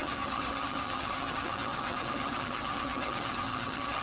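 Strauch Mad Batt'r electric drum carder running steadily: an even motor sound with a few constant tones.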